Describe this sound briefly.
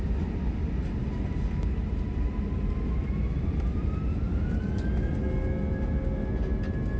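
Airliner engines spooling up for take-off, heard from inside the cabin.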